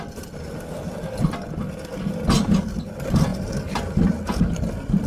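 Irregular clanks and rattles over a steady hum, loudest about two and a half and three and a half seconds in.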